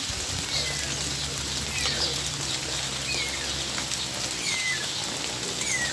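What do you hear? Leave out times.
Light rain pattering steadily on leaves and grass.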